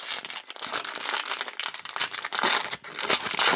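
Foil wrapper of a 2019 Topps Series 2 jumbo baseball-card pack crinkling in the hands as it is handled and opened: a dense, continuous run of crackles.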